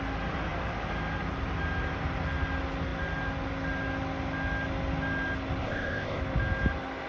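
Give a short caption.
Marine Travelift boat hoist driving with a sailboat hanging in its slings: its engine runs steadily under a travel alarm giving steady repeating beeps.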